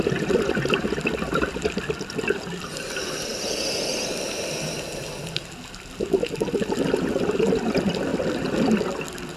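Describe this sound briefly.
Scuba diver breathing through a regulator, heard underwater.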